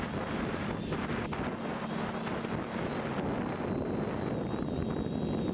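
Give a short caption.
A model aircraft's motor and propeller running steadily, heard from a camera riding on the aircraft, with a high whine that wavers slightly in pitch and heavy wind rush over the microphone.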